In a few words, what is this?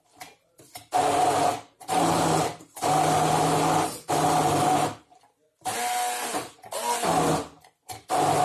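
stick blender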